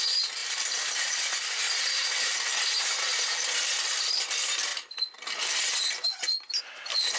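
Steel floor jack being rolled across a paver driveway, its wheels rattling over the stones. The noise is steady for about five seconds, then comes in shorter stop-start pushes, with a few light clanks near the end.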